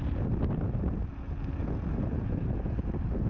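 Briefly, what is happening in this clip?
Heavy wind rumble on the microphone of a bike-mounted camera while riding, a steady deep noise throughout.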